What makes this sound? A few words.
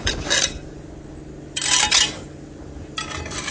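snow footsteps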